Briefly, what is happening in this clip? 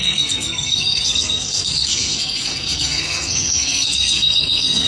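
Many caged European goldfinches singing together.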